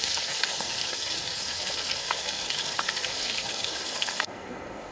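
Steady sizzling hiss with scattered small crackles from a cast-iron camp oven cooking in campfire coals. It cuts off suddenly about four seconds in.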